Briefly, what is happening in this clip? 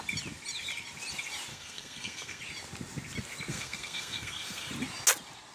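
Birds chirping and twittering.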